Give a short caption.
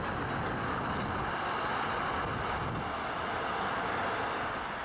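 Street traffic noise from trams and a trolleybus running by on city streets, with cars passing; it is loud and steady.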